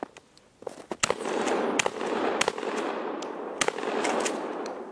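Mossberg 590A1 pump-action shotgun firing a quick string of about four shots, roughly a second apart, starting about a second in, with the echo of each blast filling the gaps between them.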